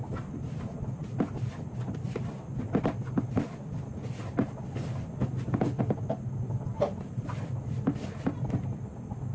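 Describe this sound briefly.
Hands mixing and kneading flour dough for Jamaican boiled dumplings in a plastic bowl: scattered soft knocks and taps of hands and bowl over a steady low hum.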